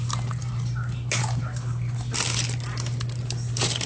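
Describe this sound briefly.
Rustling and crinkling handling noises.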